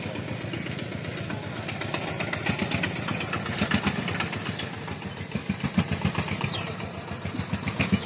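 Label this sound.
engine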